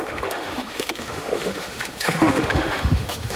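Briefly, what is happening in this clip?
Paddling a solo canoe: the paddle dipping and pulling through calm water, with drips and light splashes.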